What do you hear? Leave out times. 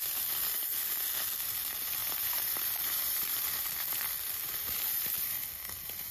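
Slices of marbled wagyu beef sizzling steadily in a steel frying pan over a portable gas stove.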